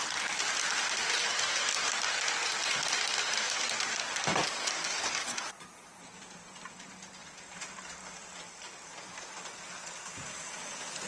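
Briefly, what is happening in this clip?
HO scale model passenger train, an E8 diesel with its coaches, running on the layout track: a steady whirring rattle with many fine clicks from the wheels on the rails.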